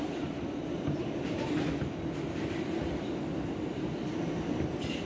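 R160B subway car with Siemens propulsion running along the track: a steady rumble of wheels on rail with a constant drone underneath and a few faint clicks.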